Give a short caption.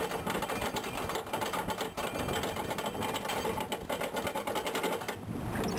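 Roller coaster train being hauled up the chain lift hill: a rapid, steady mechanical clatter of the lift chain and the anti-rollback ratchet.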